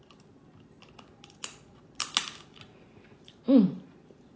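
Crab leg shell cracking and snapping as it is bitten and pulled apart by hand: a few sharp crackles, the loudest about two seconds in. A short vocal sound follows near the end.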